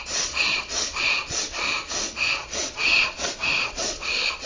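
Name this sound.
breathing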